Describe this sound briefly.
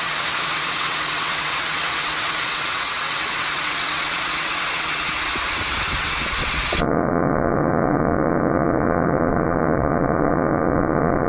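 Homemade bandsaw blade sharpener running: its motor-driven grinding wheel whirs steadily.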